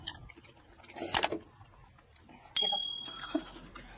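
Eating sounds at a table of stainless-steel tableware: a slurp from a spoon about one and a half seconds in, then a sharp metallic clink on steel that rings briefly at a high pitch near three seconds.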